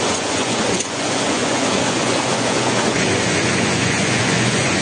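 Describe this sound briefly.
Steady rush of flowing stream water, a loud even noise with no break.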